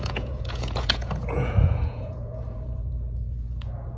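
Small metal screwdriver bits clicking and rattling against each other and the plastic bit case as they are picked through by hand. A cluster of sharp clicks comes in the first second, then a short rustle, and one more click near the end.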